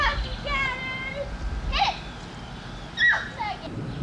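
Children's high-pitched calls and shouts, a few short ones, the loudest about three seconds in.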